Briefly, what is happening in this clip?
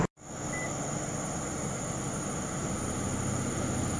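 Road traffic noise with a vehicle sweeping past. After a sudden cut, a heavy truck's diesel engine grows louder as the multi-axle Scania R580 prime mover, a V8, comes up the road toward the listener with its escort.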